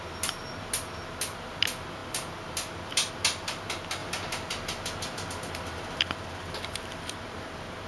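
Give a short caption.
A series of sharp, light clicks over a faint steady hum.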